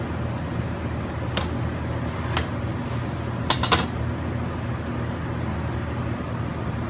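A few sharp light clicks of a steel rule and marking tool on sheet metal being marked out, the last two close together about three and a half seconds in, over a steady background hum.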